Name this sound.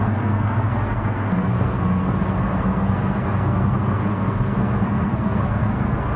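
car engine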